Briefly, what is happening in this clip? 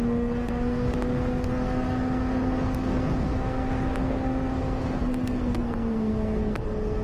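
Kawasaki Z1000's inline-four engine running under way, with steady wind noise.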